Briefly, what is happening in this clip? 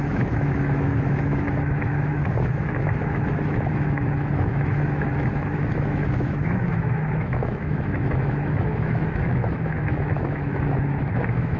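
Jet ski running at speed across open water.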